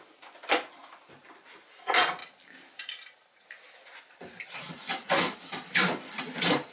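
Small hand plane shaving the curved edge of a wooden hull slice: a few separate strokes, then from about halfway a quicker run of strokes, roughly two a second.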